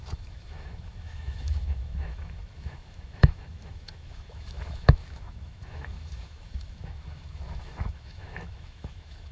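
Prijon Seayak 500 LV sea kayak being paddled: water splashing and lapping at the hull over a low rumble of wind and water on the action camera's microphone. Two sharp knocks, a second and a half apart near the middle, are the loudest sounds.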